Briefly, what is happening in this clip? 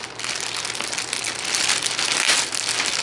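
Clear plastic bag crinkling and rustling as a canvas tote bag is worked out of it, with a couple of sharper crackles along the way.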